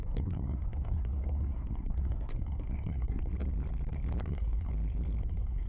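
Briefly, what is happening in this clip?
Loud, steady wind rumble on a bike-mounted action camera's microphone while riding a cyclocross bike over rough dry ground, with frequent knocks and rattles as the bike jolts over bumps.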